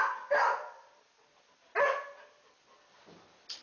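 A golden retriever barks three times: two quick barks, then a single bark about a second and a half later. Two short, sharp clicks follow near the end.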